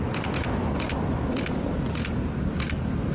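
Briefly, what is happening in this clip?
A bonfire of burning paper offerings and bamboo frames crackling.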